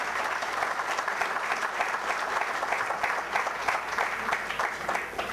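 Audience applauding: a dense patter of many hands clapping that starts suddenly and eases off slightly near the end.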